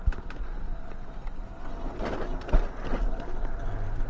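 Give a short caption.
Electric mobility scooter driving along a sandy trail: a steady motor whine and tyre noise, with scattered sharp knocks and rattles from the bumpy ride.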